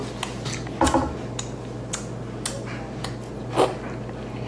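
A few scattered faint clicks and taps of small objects being handled, the sharpest about a second in, over a low steady hum.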